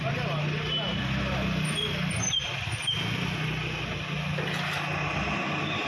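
Steady low motor hum with faint, indistinct voices in the background and a few short high chirps.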